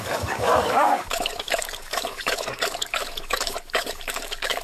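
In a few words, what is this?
dog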